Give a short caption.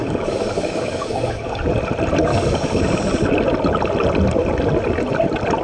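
Underwater sound of scuba breathing through a regulator.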